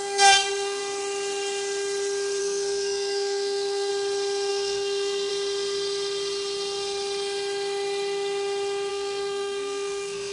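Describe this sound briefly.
CNC router spindle running at a steady high pitch as it V-carves a pattern into wood.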